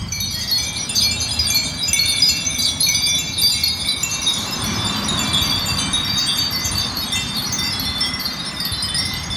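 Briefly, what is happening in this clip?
Dozens of Japanese furin wind bells tinkling in the breeze, a dense, continuous wash of overlapping high, light rings.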